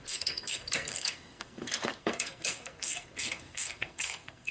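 Ratchet wrench clicking in short strokes, about three sharp clicks a second, as a bolt is drawn in. The clicking stops about a second before the end.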